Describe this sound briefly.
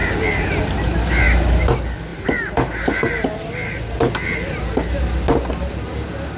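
A heavy cleaver chopping through fish flesh and bone onto a wooden table in sharp, irregular knocks. Crows caw repeatedly throughout.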